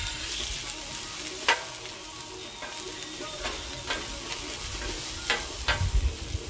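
Onions sizzling steadily on a hot Blackstone flat-top griddle, with about five short, sharp clicks and scrapes of a spatula turning them on the steel plate.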